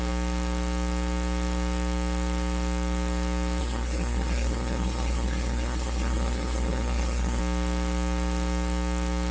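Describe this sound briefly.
Steady electrical mains hum and buzz with many overtones over a constant hiss, unchanging throughout.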